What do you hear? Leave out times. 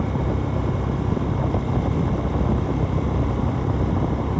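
Motorcycle running steadily at road speed, heard from the rider's seat as engine hum mixed with wind and road noise.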